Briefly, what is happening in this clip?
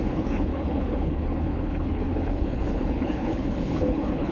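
Porsche Macan cabin noise while driving a rough dirt trail: a steady low rumble from the tyres and running gear, with a few faint clicks and knocks scattered through it.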